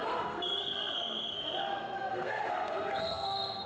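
A referee's whistle is blown in a sports hall over crowd chatter. A long steady blast starts about half a second in and lasts over a second, then a shorter, higher-pitched blast comes near the end.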